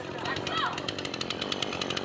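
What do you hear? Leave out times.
Two-stroke chainsaw engine running steadily for the whole stretch, with people's voices over it in several places.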